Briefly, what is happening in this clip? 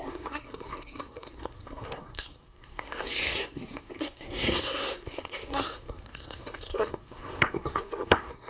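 Close-miked, wet chewing and smacking of a person eating a mouthful of rice, with a wooden spoon scraping the bottom of a glass baking dish.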